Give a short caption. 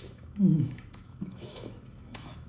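Close-up wet eating sounds of a man biting meat off a mutton leg bone and chewing, in several short noisy bursts.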